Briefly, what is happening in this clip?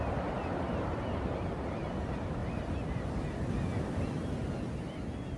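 Sea waves washing onto the shore in a continuous surf roar.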